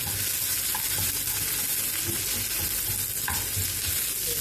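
Sliced green chillies, lemon and ginger sizzling in hot butter in a small non-stick frying pan: a butter tadka being tempered. A wooden spatula stirs them, with light taps against the pan, one stronger about three and a half seconds in.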